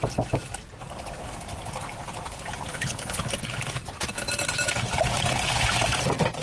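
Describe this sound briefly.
Batter being mixed in a glass mixing bowl with chopsticks and a wire whisk: many quick clicks and taps of the utensils against the glass.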